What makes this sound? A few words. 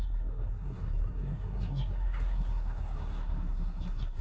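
car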